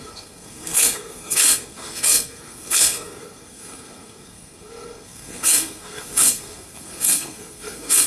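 Short, sharp forceful exhalations, one with each karate punch: a run of four about two-thirds of a second apart, a pause, then four more.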